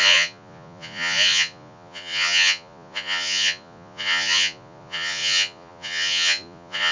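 Hand file rasping along the steel edge of a Collins double-bit axe head in rhythmic push strokes, about one a second, filing down a dinged, neglected edge.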